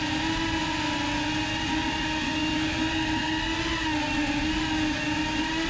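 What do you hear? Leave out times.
Whoop FPV drone's motors and propellers whining steadily, the pitch wavering slightly up and down with the throttle.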